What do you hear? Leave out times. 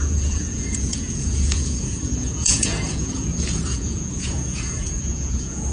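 Outdoor background sound.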